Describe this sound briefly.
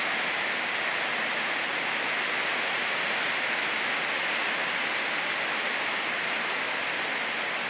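Rain falling steadily at night, a loud, even hiss.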